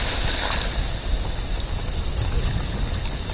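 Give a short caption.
Surf on a sea beach.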